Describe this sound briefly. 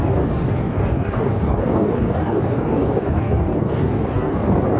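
Steady wind buffeting the microphone over open sea: a dense, even low rumble with the wash of choppy water.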